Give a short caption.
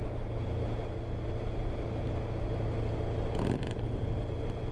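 1996 Kawasaki ZX-11's inline-four engine running under way.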